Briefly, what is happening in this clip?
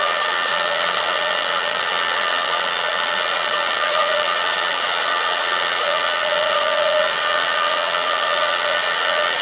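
CNC router spindle running at high speed with a steady whine, its bit carving a block of wood turned on a rotary-axis chuck.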